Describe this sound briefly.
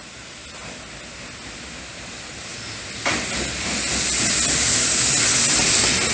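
Container freight train hauled by a JR Freight electric locomotive approaching and passing close by. The running noise builds steadily.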